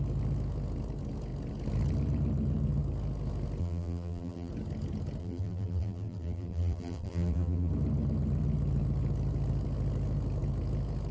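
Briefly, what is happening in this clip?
1986 Chevrolet C-10 pickup's engine idling as it warms up after a cold start, with vapour coming from the tailpipe.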